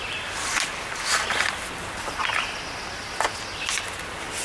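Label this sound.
PVC pipe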